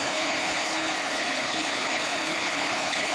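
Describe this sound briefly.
3D printer running mid-print: a steady whir from its fans and stepper motors as the print head travels, with a few faint ticks.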